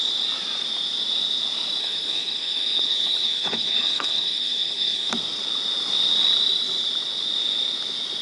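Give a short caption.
Evening insect chorus, mostly crickets: a steady high-pitched trill with a fainter, higher band above it. A few faint clicks and snaps come and go through it.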